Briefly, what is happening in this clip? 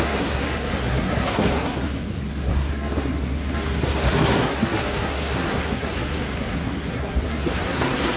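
Ocean surf: waves breaking and washing back.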